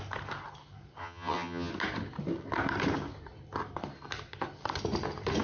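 Hands handling the empty cardboard insert of a phone box: irregular light scraping, rustling and tapping of the card.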